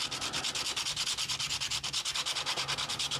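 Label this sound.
sanding block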